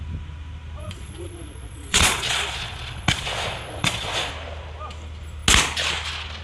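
Shotgun shots at clay targets: two loud blasts about three and a half seconds apart, with two fainter shots between them, each trailing off with an echo.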